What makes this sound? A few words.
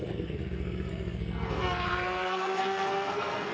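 motorcycle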